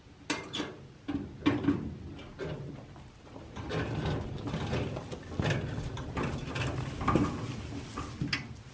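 Small steel utility cart clanking and rattling as it is wheeled by hand over gravel and dry leaves. It starts with a few separate knocks and becomes a steady rattle, with a louder clatter near the end.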